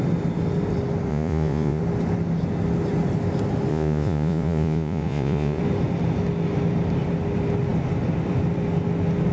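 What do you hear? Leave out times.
Steady cabin noise of an Airbus airliner in flight, heard from inside at a window seat over the wing: constant engine drone and airflow rush, with a low steady hum and a higher steady tone running through it.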